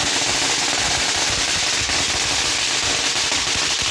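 A string of Chinese firecrackers going off: a rapid, continuous crackle of bangs, many per second, without a break.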